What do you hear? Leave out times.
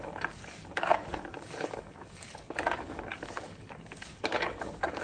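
Soaked brown beans rubbed and squeezed between wet hands in a plastic basin: a dense, irregular rattling clatter of beans knocking together, louder in bursts with each handful. The rubbing works the skins off the beans.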